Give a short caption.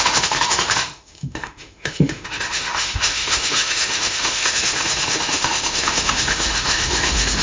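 Wire whisk beating egg yolks, sugar and cream cheese by hand in a mixing bowl: fast, steady strokes of the wires scraping and tapping against the bowl, with a few short pauses.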